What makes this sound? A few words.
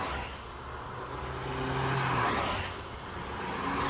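car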